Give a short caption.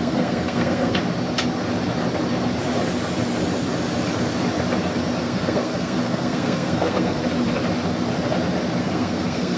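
Cab ride in a Class 05 diesel shunter: the diesel engine runs with a steady low hum under rattling wheel-and-rail noise as the locomotive moves.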